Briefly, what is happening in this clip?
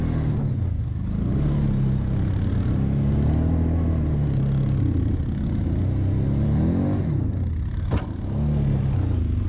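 Quad-bike (ATV) engine revving up and down while riding over rough sandy ground.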